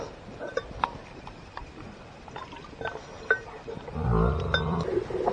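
Cattle giving a short, low call about four seconds in, amid scattered light knocks and clicks.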